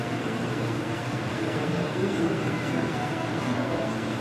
Delancey St, New York, NY, USA - Waiting for the J train
Waiting for the J train at Delancey Street/Essex Street station.
United States